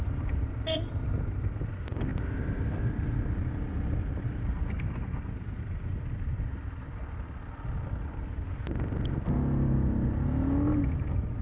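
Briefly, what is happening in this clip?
Motorcycle engine running steadily under way, heard from on the bike.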